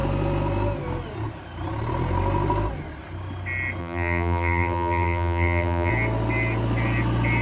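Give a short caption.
JCB 3DX backhoe loader's diesel engine running steadily.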